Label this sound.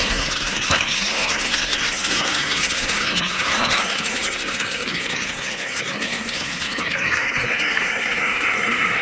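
waterfall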